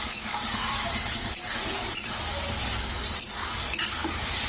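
Pumpkin pieces sizzling as they are stir-fried in a spiced masala in a pan, with a spatula striking and scraping the pan about once or twice a second.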